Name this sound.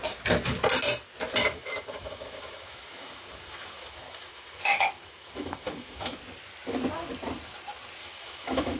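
dishes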